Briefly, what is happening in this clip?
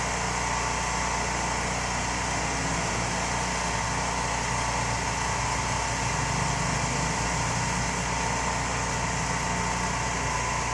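A small engine running steadily at an even speed, with no change in pitch.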